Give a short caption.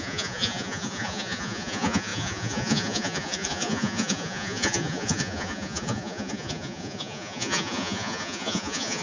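Live-steam garden-scale train running along its track, heard from a camera riding on the train: a steady rapid clatter with many sharp clicks.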